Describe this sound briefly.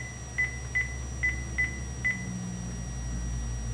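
House phone keypad beeping as a number is dialed: about fourteen short key beeps, all at one pitch, in quick runs with pauses between.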